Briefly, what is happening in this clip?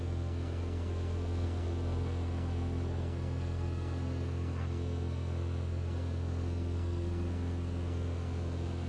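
Cessna 182's six-cylinder piston engine and propeller running, heard from inside the cabin.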